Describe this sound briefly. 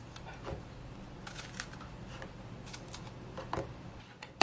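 Paperboard lunch box being handled and its lid pressed shut: scattered light taps, scrapes and rustles in three short clusters, over a low steady hum.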